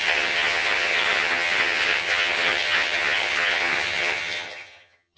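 A large audience applauding, a dense patter of many hands clapping; it fades away about four and a half seconds in, and a brief low thump follows at the very end.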